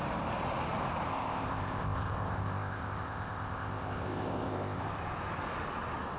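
Road traffic on a busy multi-lane road: a steady rush of tyres and engines, a little louder about two seconds in and easing off gradually.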